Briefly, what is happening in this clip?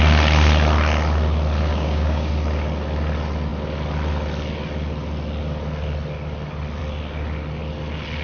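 Cessna 152's four-cylinder Lycoming engine and propeller on takeoff.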